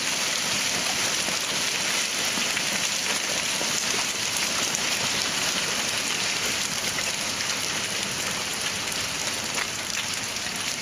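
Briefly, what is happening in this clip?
A heavy downpour of rain mixed with hail falling on a flooded street and lawn.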